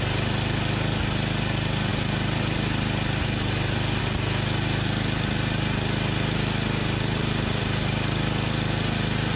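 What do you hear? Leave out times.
The single-cylinder engine of an 8 hp Tecumseh snowblower running steadily on a newly fitted replacement carburetor, at an even speed without surging or hunting.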